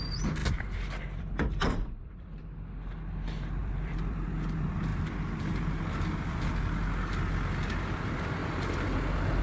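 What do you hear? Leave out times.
Heavy farm machinery engines idling steadily, a constant low hum.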